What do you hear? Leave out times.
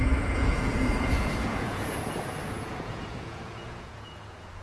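Electric commuter train running past on the tracks.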